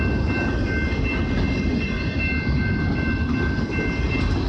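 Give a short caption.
A long freight train of autorack cars rolling past close by: a steady loud rumble with wheel clatter on the rails. A steady high-pitched ringing tone sits on top of it.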